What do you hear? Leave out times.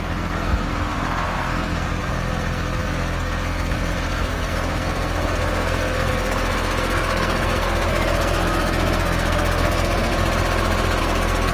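New Holland T7030 tractor's six-cylinder diesel engine idling steadily.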